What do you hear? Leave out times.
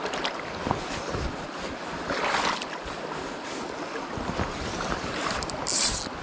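Shallow river water running steadily over stones around a wading angler.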